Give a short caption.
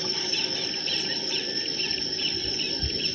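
Field recording of the bush.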